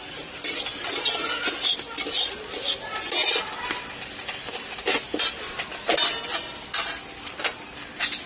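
A metal spatula scraping and clinking against a steel wok of frying onion, in a dozen or so irregular strokes, the loudest about three seconds in, over a light sizzle.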